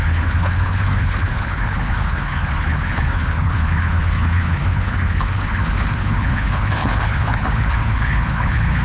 Hönower Siedlung, Hoppegarten, Germany - Grasshoppers in Hönow
Recorded on the 16th of July, whilst taking a walk around the area of Hönow - I was testing the micbooster microphones, this is an unedited recording of the crickets. It was a warm day, a bit of wind but it didn't really effect the microphones. The sound at the end is of someone about to sneeze.